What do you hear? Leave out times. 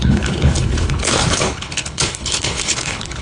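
Yu-Gi-Oh trading cards handled and slid against each other and their plastic sleeves, with faint papery rustles, scrapes and crinkles at irregular moments.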